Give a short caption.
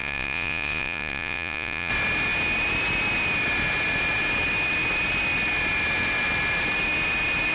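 Syma S033G remote-control helicopter's electric motors and rotors running in flight, heard close up through its own onboard camera: a loud, steady high whine that wavers slightly in pitch as it manoeuvres.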